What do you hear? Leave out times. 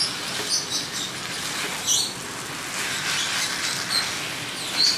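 Spatula scraping and squeaking against a nonstick wok as chicken coated in spice paste and grated coconut is stirred and turned, over a soft steady sizzle of the mixture braising in its own juices.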